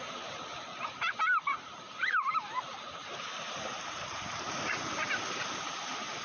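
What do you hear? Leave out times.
Small waves breaking and washing up on a sandy beach, a steady rush of surf.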